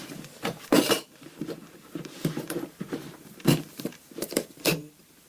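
Handling noise from packets and containers being moved about: a scatter of irregular clicks, knocks and light crinkly rustles, the sharpest about a second in.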